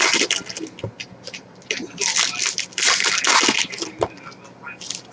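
Baseball trading cards and rigid plastic card holders being handled and sorted: dry rustling and sliding in uneven bursts, with short pauses between them.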